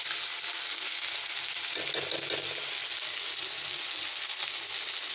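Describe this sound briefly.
Garlic cloves, chopped green chillies and ginger sizzling in a little mustard oil in a wok, with a spatula stirring and scraping against the pan in frequent small clicks; they are being lightly fried to drive off their moisture and sharpness.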